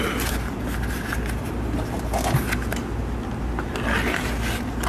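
Leather pancake holster being handled and turned over in the hands: faint rubbing and scraping of the leather, with a small knock about two and a half seconds in.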